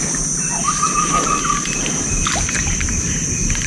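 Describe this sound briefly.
Outdoor riverside ambience.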